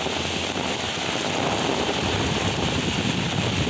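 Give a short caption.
Heavy rain pouring down onto paved ground and grass, a dense, steady hiss of falling water.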